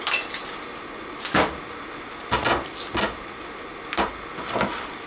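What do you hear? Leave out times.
A kitchen knife chopping on a cutting board as an onion is sliced and garlic cloves are cut: irregular knocks and taps, with a few longer scraping strokes.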